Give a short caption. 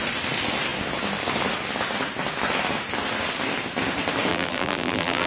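A long string of firecrackers going off in a continuous, rapid crackle of pops.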